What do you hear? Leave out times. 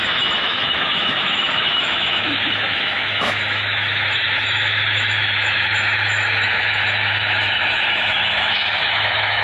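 HO-scale model Baldwin Centipede diesel locomotive and its freight cars running on the track: a steady mechanical running noise with a low hum through most of it, growing louder as the train comes close.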